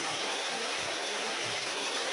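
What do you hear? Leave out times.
Waterfall rushing steadily, a constant even noise of falling water.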